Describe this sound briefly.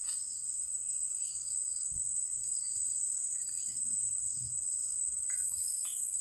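Steady, high-pitched drone of a tropical insect chorus with a regular pulsing call running through it, and a few scattered bird chirps.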